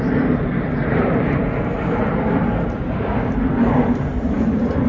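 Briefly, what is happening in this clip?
Jet aircraft passing overhead: a loud, steady rumble that carries on throughout.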